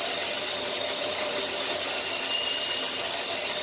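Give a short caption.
A power tool running steadily with a continuous grinding hiss and a faint steady whine.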